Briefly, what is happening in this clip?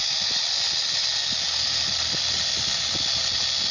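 Cordless angle grinder cutting through steel rebar with an abrasive cut-off wheel.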